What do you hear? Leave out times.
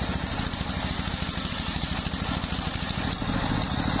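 Homemade circular saw bench, its blade belt-driven by a stationary engine, ripping a log lengthwise: the engine runs steadily under the rasping noise of the blade cutting through the wood.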